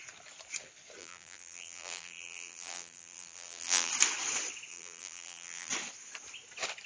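Footsteps and rustling through tall grass and dry banana leaves, a run of short crackles, with a louder rustle of leaves about three and a half seconds in as the banana plant is handled.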